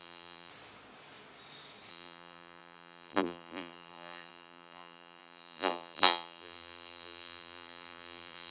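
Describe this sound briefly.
Hard objects knocking and clinking against a wooden bookshelf as items are handled and cleared: a few single knocks.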